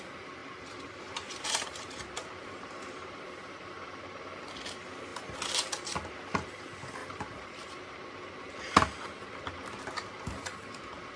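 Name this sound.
toy RC car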